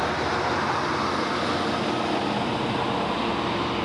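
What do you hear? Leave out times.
Diesel-electric locomotives of a narrow-gauge coal train working in notch eight up a long grade: a loud, steady engine drone with several held tones.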